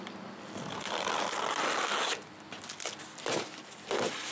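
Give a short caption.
A car passes by.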